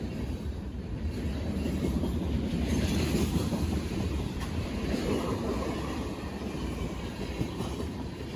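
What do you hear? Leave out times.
CSX freight train's cars rolling past close by: steel wheels clattering over the rail joints over a steady rumble.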